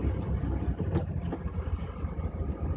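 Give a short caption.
A 1973 VW Beetle's air-cooled flat-four engine running as the car drives, heard from inside the cabin.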